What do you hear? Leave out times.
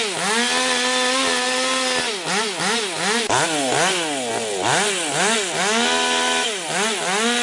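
Chainsaw cutting through a dry wooden root, its motor revving up and down again and again as the chain bites into the wood.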